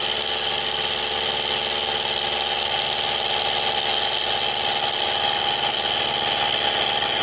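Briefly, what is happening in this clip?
550-watt mini milling machine running under power, its brushed DC motor and geared spindle drive giving a loud, steady whine of several tones as an end mill cuts along the edge of a metal plate.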